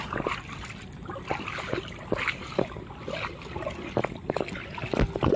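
Footsteps wading through shallow rain floodwater, irregular splashes and sloshes with each step.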